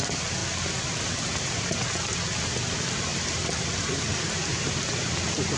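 Steady rain hiss, with scattered sharp ticks of single drops landing.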